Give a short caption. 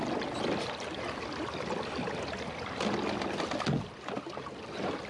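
Water lapping against kayak hulls with wind on the microphone, broken by a few sharp knocks.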